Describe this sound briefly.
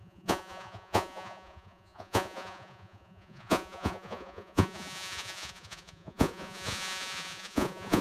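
Aerial fireworks bursting overhead.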